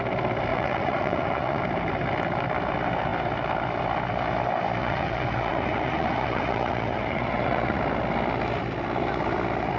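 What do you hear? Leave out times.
Army helicopter hovering close by, its rotors and engine running loud and steady.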